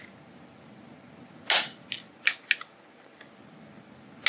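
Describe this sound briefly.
Flush cutters snipping soldered component leads off the underside of a circuit board.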